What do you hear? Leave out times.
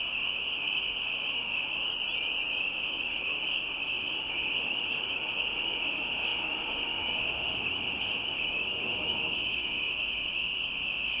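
A dense chorus of spring peepers: many high, short, rising peeps overlapping so closely that they form one continuous shrill sound.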